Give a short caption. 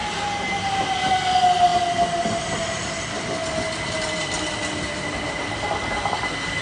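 Southern Class 377 Electrostar electric multiple unit running into the platform and braking. A falling whine as it slows is joined by a high steady squeal.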